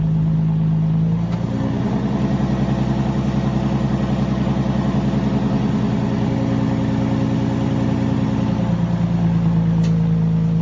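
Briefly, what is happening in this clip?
Straight-piped Lexus GS300's 2JZ-GE inline-six, muffler and resonator deleted, idling through the exhaust. The idle steps up a little and settles back.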